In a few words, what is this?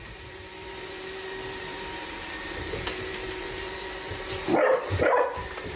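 dog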